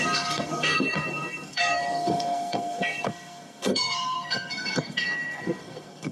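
Bell buoy ringing at uneven intervals as it rocks on the swell: about five clanging bell strikes, each ringing on and fading, with sharp metallic knocks in between.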